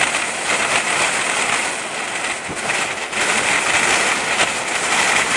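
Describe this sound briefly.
Strong gusty wind rushing and buffeting the microphone, a loud steady roar that swells and eases gust by gust.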